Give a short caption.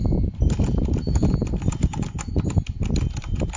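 Fast typing on an EGA TYPE CMK1 mechanical keyboard: a dense, continuous clatter of key strokes.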